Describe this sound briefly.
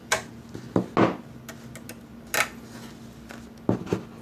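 Irregular sharp clicks and taps of small hand tools and plastic parts being handled and set down on a work table.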